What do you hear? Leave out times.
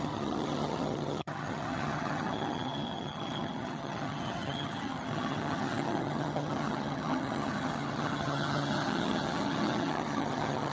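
Street traffic: city buses and cars driving past, their engines running in a steady hum of road noise.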